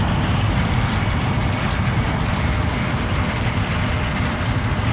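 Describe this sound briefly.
John Deere S780 combine running at harvest load as it cuts corn: a steady machine noise that eases slightly as the combine draws away.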